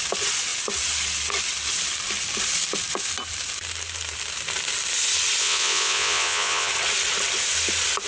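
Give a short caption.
Garlic and spice paste frying in hot oil in a non-stick wok, a steady sizzle.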